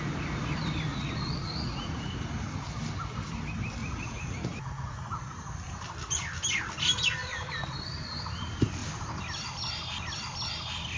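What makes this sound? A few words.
birds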